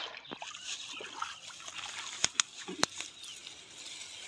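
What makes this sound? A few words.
water splashing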